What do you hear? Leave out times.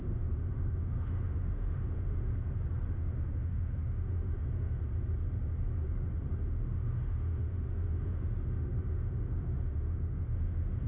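An Audi car being driven at a steady pace: an even, low engine and road rumble with no rise or fall in revs.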